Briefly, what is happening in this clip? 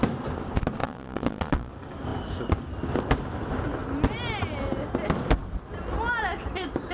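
Fireworks display: a dense barrage of shell bursts, many sharp bangs in quick succession over continuous crackling.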